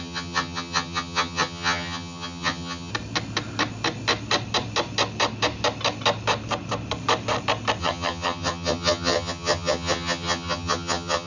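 Electric nail file (e-file) with a sanding-band bit, its motor humming steadily while the bit is stroked over an acrylic practice nail. A short rasping scrape sounds on each pass, about five a second, as the shine is buffed off around the cuticle.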